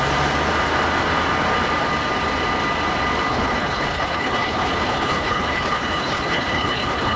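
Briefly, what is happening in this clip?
Warning bells of a Dutch automatic half-barrier level crossing ringing continuously while the barriers are down, over the low rumble of traffic waiting at the crossing.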